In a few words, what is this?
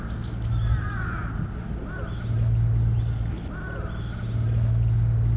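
crow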